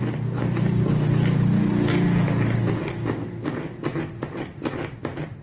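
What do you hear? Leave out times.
Kitchen knife slicing shallots on a plastic cutting board: a run of quick, uneven taps as the blade strikes the board.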